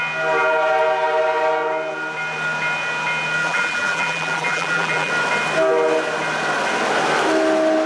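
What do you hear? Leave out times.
Level-crossing warning bell ringing steadily while an approaching CN freight locomotive sounds its multi-note air horn in the crossing pattern: two long blasts, a short one.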